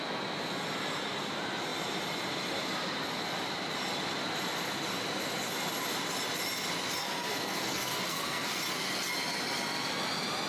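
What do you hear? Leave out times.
Indoor roller-coaster car running along its steel track.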